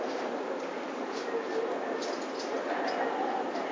Soundscapes > Urban
250811 05h18 Albi 60ish Rue Rinaldi - Babycrying street ambience
Subject : Date YMD : 2025 August 11 Early morning : Location : Albi 81000 Tarn Occitanie France. NT5 with a omni capsule (NT5-o). Weather : 24°c ish 60% humidity clear sky, little to no wind (said 10km/h, most locations I was was shielded) Processing : Trimmed and normalised in Audacity.